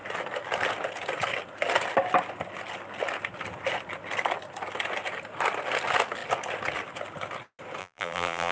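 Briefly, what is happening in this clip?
Plastic toy cars and buses clattering and knocking against each other as hands stir and shift them around a plastic tub: a dense, continuous rattle of small clicks.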